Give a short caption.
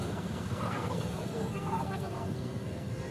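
Steady rumble of passing road traffic, with people talking close by.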